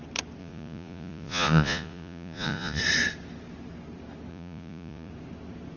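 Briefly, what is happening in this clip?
A man's audible breaths.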